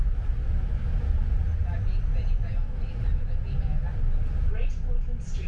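Steady low rumble of a London double-decker bus under way, heard inside the upper-deck cabin.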